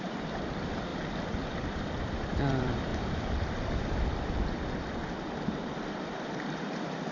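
Shallow mountain stream rushing over rocks in a steady, even noise.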